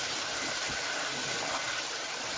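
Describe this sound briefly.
Chicken curry bubbling quietly in a pan under a glass lid.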